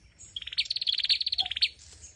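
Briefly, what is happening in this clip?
Sunbirds calling.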